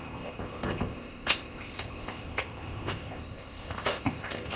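Close-up eating sounds of mutton curry being chewed: wet smacks and clicks at irregular intervals over a steady background, with a high thin trill coming and going behind them.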